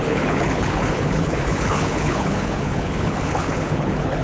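Steady low drone of a large container ship's engines carrying across the water, mixed with the wash of small waves and wind on the microphone.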